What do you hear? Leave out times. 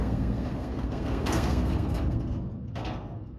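Garbage truck running loud, its engine working hard with a couple of sharp clanks.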